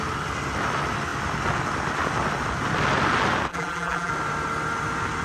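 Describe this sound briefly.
Snowmobile engine running steadily under way.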